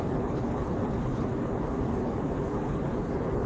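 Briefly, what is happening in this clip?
Steady jet airliner cabin noise in cruise flight: the engines and the air rushing past the fuselage make an even drone with a low steady hum.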